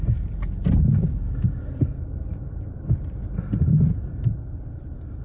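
Steady low hum of a stationary car idling, heard from inside the cabin, with several soft low thumps scattered through it.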